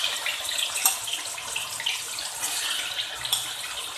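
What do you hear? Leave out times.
Flour-coated chicken pieces deep-frying in hot oil in a wok.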